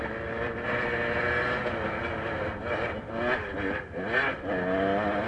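Dirt bike engine heard from the rider's helmet camera, running hard with its pitch rising and falling as the throttle is worked. The engine eases off briefly twice midway, then climbs again and holds.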